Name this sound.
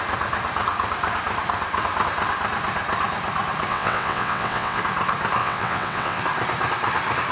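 motorcycle engine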